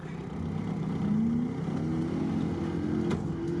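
Mercedes G500's V8 engine revving as the G-class pushes through deep swamp mud: after a steady rumble, the engine note rises in pitch from about a second in and then holds high.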